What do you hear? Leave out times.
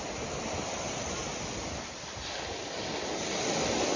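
Small Black Sea waves breaking and washing up a pebble beach.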